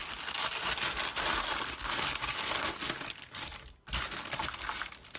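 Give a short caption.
Clear plastic wrapping on a magazine crinkling and tearing as it is pulled open.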